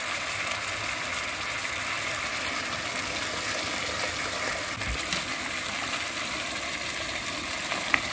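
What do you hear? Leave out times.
Halwa sizzling and bubbling steadily in a hot aluminium karahi while it is stirred with a spatula, with a couple of brief clicks.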